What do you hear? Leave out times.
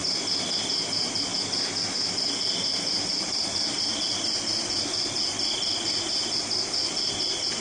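Insects chirping steadily.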